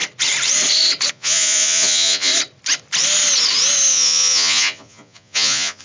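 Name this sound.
drill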